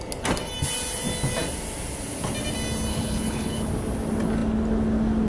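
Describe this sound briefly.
CityElefant electric multiple unit standing at its terminus: a few clicks.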